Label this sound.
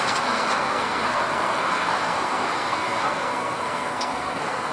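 background noise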